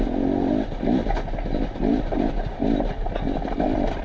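Enduro motorcycle engine being ridden over a rocky trail, the throttle opened and closed repeatedly so the engine note rises and falls in quick, uneven surges.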